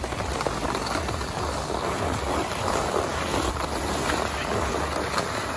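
Steady rushing scrape of skis sliding over hard-packed, groomed snow, mixed with wind rushing over the microphone.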